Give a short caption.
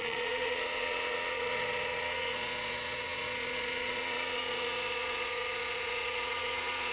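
JR Vibe 90 radio-controlled model helicopter's nitro engine and rotors running with a steady, high-pitched whine while it hovers.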